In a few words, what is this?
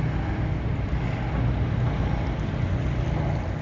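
ship engine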